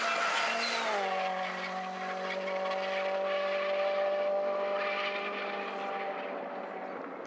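Ford Fiesta rally car engine at high revs passing close by. Its pitch drops about a second in as it goes past, then holds a steady note as the car pulls away down the road.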